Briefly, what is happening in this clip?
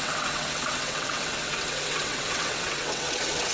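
N gauge model trains running on the layout: a faint steady hiss with light, scattered clicking of the small wheels on the track.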